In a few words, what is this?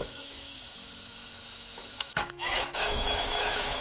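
drill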